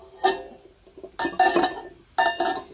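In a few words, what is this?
lamp chimney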